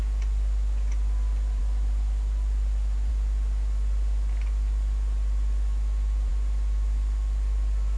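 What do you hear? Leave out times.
Steady low hum with an even hiss over it, unchanging throughout, broken only by a few faint clicks.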